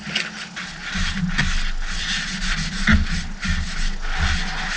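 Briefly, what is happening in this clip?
Blue shop towel rubbing against a zebrawood platter turning on a wood lathe, a steady scratchy rub with small ticks, as finish is wiped onto the wood. A steady low hum runs underneath.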